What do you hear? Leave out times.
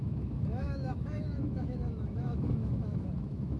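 Steady low rumble of a moving vehicle's engine and road noise, heard from inside the vehicle, with brief snatches of voices several times.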